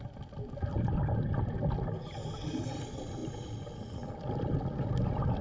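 Underwater sound of a diver breathing through a regulator: exhaled bubbles gurgling and hissing in irregular surges over a low rumble.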